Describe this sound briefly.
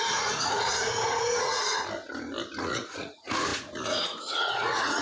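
Hungry pigs squealing loudly in their pen at feeding time, crying to be fed.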